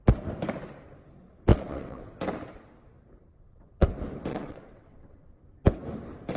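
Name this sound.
firework barrage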